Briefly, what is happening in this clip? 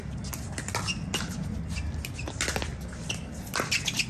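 Pickleball rally.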